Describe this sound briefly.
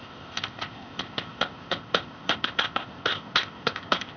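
A stiff plastic sachet crinkling and crackling in the hands as it is squeezed and shaken to empty it into a plastic bowl.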